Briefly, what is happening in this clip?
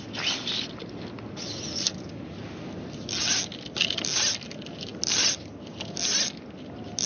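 Fly line being stripped in by hand through the rod guides.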